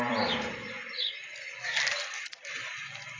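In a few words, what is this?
animal call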